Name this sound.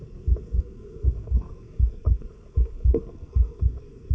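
thumping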